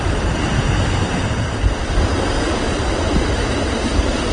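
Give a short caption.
Sea surf breaking and washing over a flat rocky shore, a steady rushing noise, with wind rumbling across the microphone.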